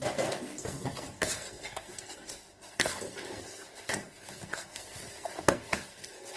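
Gloved hands kneading homemade play dough in a plastic bowl: irregular squishing and crinkling of thin plastic gloves, with sharp clicks and knocks against the bowl about every second.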